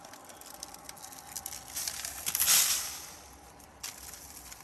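Dirt, sand, leaves and grass being shaken out of a handheld car vacuum's clear plastic dust cup into a plastic wheelie bin: light clicks and handling, with a louder rustling pour lasting about a second, about two seconds in.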